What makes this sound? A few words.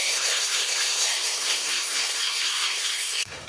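angle grinder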